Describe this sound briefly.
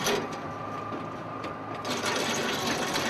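A square-bale feed-out machine running, its conveyor and spinning rotor tearing apart hay bales and flinging the hay out: a dense, continuous mechanical noise.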